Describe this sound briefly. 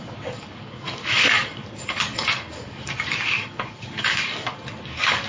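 Hands squishing and turning chicken pieces in a wet cornflour marinade in a stainless steel bowl: irregular wet squelches with knocks of the chicken and knuckles against the bowl.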